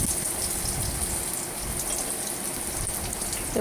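Chopped garlic and green chillies sizzling in hot oil in an aluminium wok: a steady, gentle crackle.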